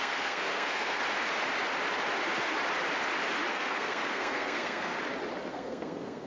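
Arena crowd applauding, a dense steady clapping that dies down near the end.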